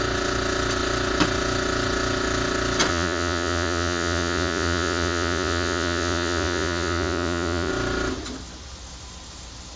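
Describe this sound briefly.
A motor-driven machine runs steadily with a fast low pulsing and a few held tones.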